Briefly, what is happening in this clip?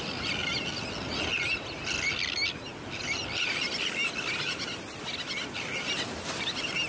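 Tern colony calling: many short bird calls overlapping one another, over a steady background noise.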